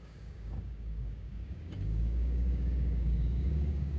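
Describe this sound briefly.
Car engine idling quietly at a standstill.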